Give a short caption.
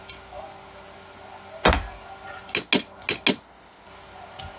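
Computer mouse and keyboard clicking while working in pattern-drafting software: scattered sharp clicks, mostly in quick pairs, with a few softer, duller key taps between them.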